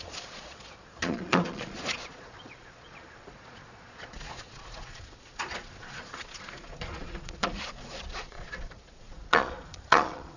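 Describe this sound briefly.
Thin corrugated metal roofing sheets being handled and stacked.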